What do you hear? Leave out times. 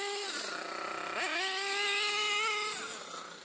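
Small nitro glow-fuel engine of a radio-controlled off-road car, revved up and down over and over as it is driven.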